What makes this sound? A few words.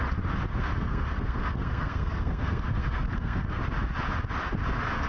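car exhaust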